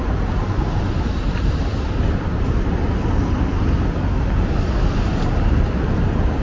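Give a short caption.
Steady city street traffic: a continuous low rumble of cars passing on the road.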